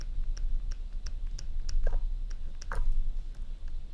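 A stylus tapping on a drawing tablet, about three light clicks a second as dots are put down one by one, with two brief scratchy pen strokes about two and three seconds in.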